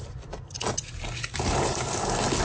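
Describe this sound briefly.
A pile of costume jewellery (metal chains, beads and faux pearls) clinking and jangling as hands rummage through it. A few separate clicks come first.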